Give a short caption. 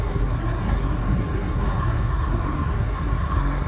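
Steady cabin hum of a car idling with the air conditioning running: a low rumble under a thin, steady whine, with a few faint ticks.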